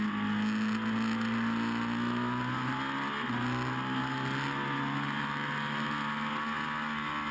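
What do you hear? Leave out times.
Ducati 1199 Panigale's Superquadro V-twin at racing speed on track, heard from on the bike with wind rushing.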